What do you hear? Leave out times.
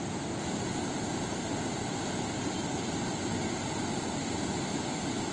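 Floodwater rushing over an open dam spillway and churning down a rocky channel.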